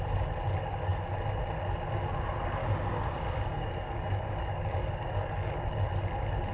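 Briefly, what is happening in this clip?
Steady rush of wind and road vibration on a handlebar-mounted action camera as a road bike rides along a town road, with car traffic around.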